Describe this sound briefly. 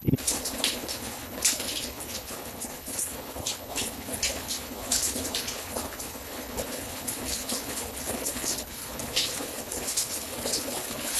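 Ribs and lump charcoal sizzling on the grate of a Big Green Egg kamado grill: a steady hiss full of small crackles and pops.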